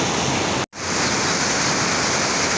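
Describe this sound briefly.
A swollen, muddy river in flood rushing past in a steady, loud wash of water noise.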